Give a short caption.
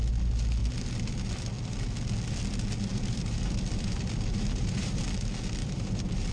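Rain spattering on the windshield over steady tyre and road noise, heard from inside the cabin of a Dodge Charger Scat Pack driving on a wet freeway.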